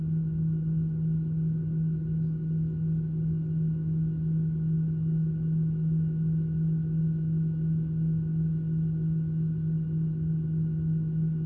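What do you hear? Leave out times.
Steady drone inside the cabin of a Boeing 737-800 taxiing, heard from a seat over the wing: a strong low hum with fainter higher steady tones over a rumble.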